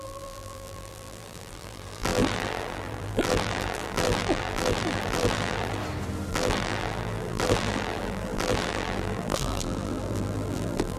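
Gunshots: about nine sharp shots at uneven intervals of roughly half a second to a second, each with a short ringing tail, the last one fainter, over a low steady drone.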